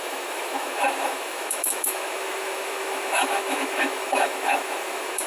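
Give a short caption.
Computer mouse clicking.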